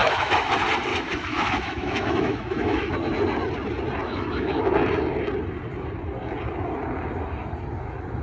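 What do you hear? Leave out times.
Blue Angels F/A-18 Super Hornet jet engines roaring past in a low display pass.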